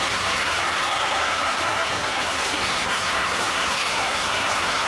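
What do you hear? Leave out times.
Container freight train hauled by an electric locomotive passing close by: steady rolling rumble and clatter of the wagon wheels, with a high wavering wheel squeal all the way through.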